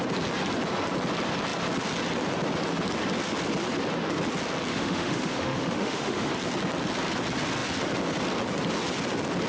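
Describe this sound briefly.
Fireworks barrage: many shells bursting in quick succession, so the bangs run together into one continuous din with no pauses.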